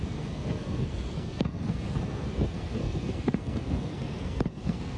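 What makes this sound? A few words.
fireworks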